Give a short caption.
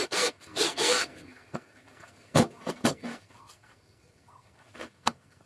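Hands handling and shifting a heavy section of jackfruit log: scattered knocks and clicks of wood.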